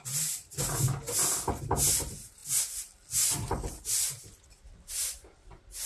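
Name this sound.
broom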